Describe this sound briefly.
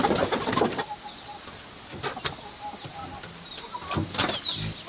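Hens clucking around a nest box while eggs are gathered by hand: straw rustles and eggs click against each other and the woven plastic basket.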